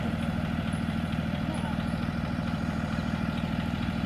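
School bus engine idling steadily, a low, even running sound.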